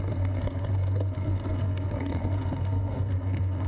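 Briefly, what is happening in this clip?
Steady wind and road rumble picked up by a seat-post-mounted GoPro camera as the bicycle rides along.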